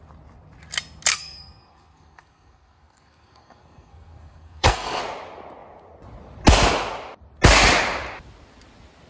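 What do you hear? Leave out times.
Ekol Firat Magnum 9 mm blank pistol firing three blank cartridges: a lighter first shot.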